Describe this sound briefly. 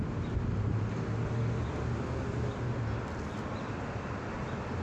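City street traffic noise: a steady hum of passing cars and engines.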